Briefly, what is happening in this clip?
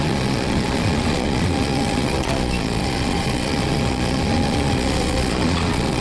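Tata Hitachi Shinrai backhoe loader running steadily at idle while the backhoe arm is worked.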